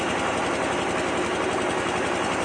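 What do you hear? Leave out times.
Ursus 1201 tractor's six-cylinder diesel engine running steadily under load as its front blade pushes hay.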